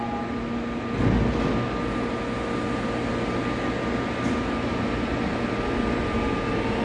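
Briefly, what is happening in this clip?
Electric subway train leaving a platform. A steady two-note door-closing warning buzzer.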